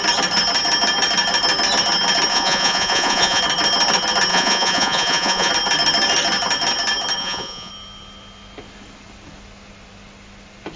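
The twin metal bells of an antique wooden magneto wall telephone ring in a fast, continuous trill, then stop about seven seconds in. A couple of faint knocks follow as the wooden case is opened.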